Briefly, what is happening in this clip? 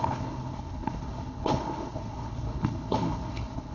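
Tennis rally.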